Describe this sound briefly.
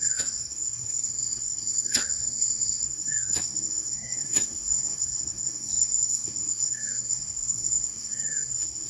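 Steady high-pitched insect chorus.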